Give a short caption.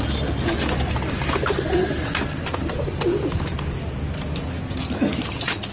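Domestic pigeons cooing softly, over a low steady hum.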